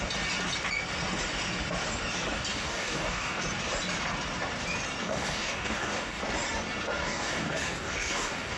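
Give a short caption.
Passenger coaches of a Pakistan Railways express rolling past, wheels clacking over the rail joints.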